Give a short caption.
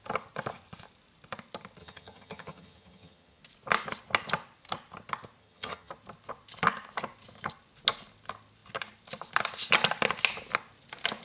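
Fingers scratching and crinkling a plastic liquid soap refill pouch: a dense run of irregular crackly scratches.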